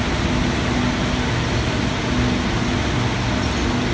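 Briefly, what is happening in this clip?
Sydney Trains Waratah electric suburban train running away along the track, its steady rumble receding into a background hum.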